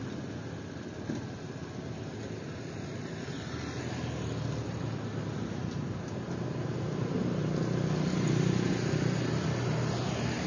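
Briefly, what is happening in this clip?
Road traffic: motorbikes and cars passing close by, the noise swelling as each one goes by.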